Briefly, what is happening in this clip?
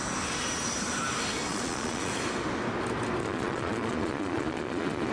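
Diesel-hauled container freight train approaching and passing.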